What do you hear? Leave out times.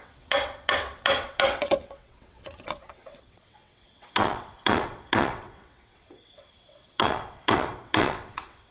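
Hammer driving a wood chisel into a log to cut a mortise: quick runs of three to five sharp strikes with short pauses between them. A steady high-pitched drone of insects goes on underneath.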